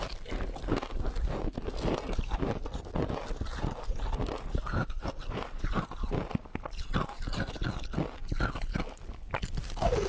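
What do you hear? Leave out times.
Close-miked biting, crunching and chewing of a block of white ice coated in passion fruit pulp, a dense run of irregular crackling crunches.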